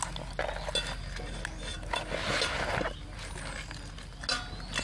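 Hands rubbing and washing a whole scaly fish in a little water in a plastic basin: wet rubbing and sloshing with scattered small clicks and knocks, and a sharper knock about four and a half seconds in.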